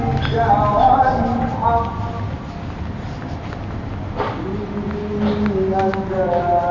Tehran, Masjed, Iran - Singing of a Prayer
استان تهران, ایران